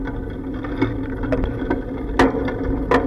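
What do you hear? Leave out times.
Ride noise from a bicycle, carried through the bike into a sealed waterproof camera case.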